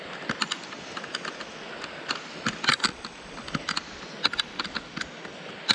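Footsteps through dry grass and twigs, with irregular sharp clicks and clinks of gear on a chest camera strap, over a steady background rush.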